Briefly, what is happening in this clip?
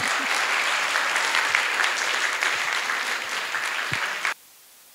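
Audience applauding.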